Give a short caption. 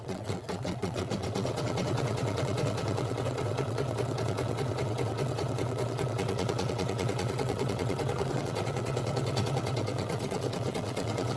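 Brother SE1900 computerised embroidery machine stitching a name into a dog leash, its needle running in a fast, even rhythm of strokes over a steady motor hum.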